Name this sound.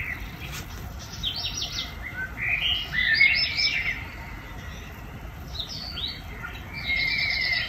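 bird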